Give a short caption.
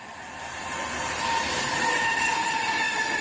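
Freight train of box wagons and containers approaching and passing at speed close by: a steady rumble and rattle of wagons with wheel clatter on the rails.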